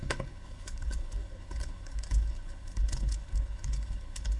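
Typing on a computer keyboard: scattered key clicks, a few at a time with short pauses, over a low steady hum.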